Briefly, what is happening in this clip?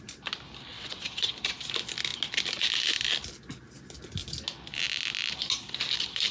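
Plastic packaging on a slime cup being torn and crinkled by hand, in two bouts of crackling.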